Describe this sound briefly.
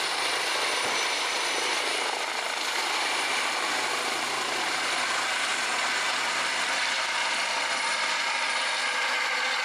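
Airbus H135-type air ambulance helicopter, with a shrouded tail fan, lifting off and climbing away. Its rotor and turbine noise is loud and steady throughout.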